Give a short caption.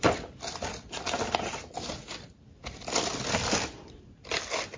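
Tissue paper and paper rustling and crinkling as a packed box of skincare products is unwrapped by hand, in uneven rustles that come and go.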